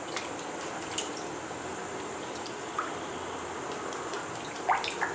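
Cooking oil in a hot kawali: a steady soft sizzle with a few scattered pops and spits, the loudest near the end.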